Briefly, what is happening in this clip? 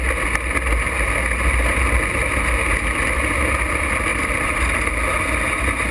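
Open-wheel dirt-track race car's engine running at speed on the track, heard from the onboard camera in the cockpit; the note stays steady and loud with a deep rumble underneath.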